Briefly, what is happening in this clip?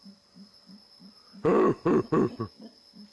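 Howler monkeys calling.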